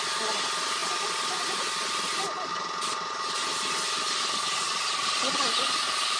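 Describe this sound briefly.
Compressed-air gravity-feed paint spray gun hissing steadily as paint is sprayed in passes onto a steel almirah.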